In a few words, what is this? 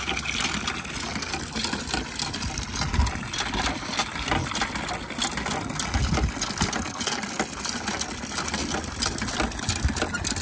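liquid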